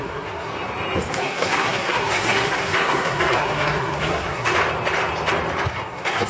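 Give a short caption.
Heavy demolition machinery at work: a crane's diesel engine running, its low note coming and going with load, under continuous clanking and clattering of machinery and falling brick and concrete rubble.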